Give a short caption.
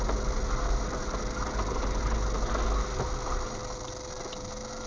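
Engine and body rattles heard from inside an off-road vehicle's cabin as it drives slowly along a rough, rutted track, with occasional sharp knocks from bumps.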